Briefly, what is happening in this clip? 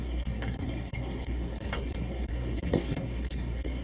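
A few light clinks and knocks of a bottle, a bowl and a spoon being handled on a stainless-steel worktable.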